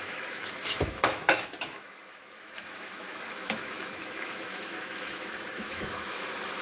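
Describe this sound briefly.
Vegetables sizzling and bubbling in a hot non-stick frying pan as a dark sauce is poured in and a wooden spoon stirs it, with rice vermicelli worked in later.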